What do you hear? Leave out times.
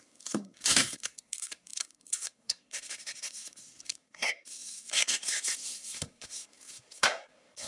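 Close-miked food-preparation sounds in quick succession.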